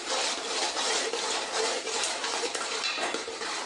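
Raw peanuts frying in hot oil in a metal kadai while a spatula stirs them: a steady sizzle mixed with the scraping and small clicks of the spatula against the pan.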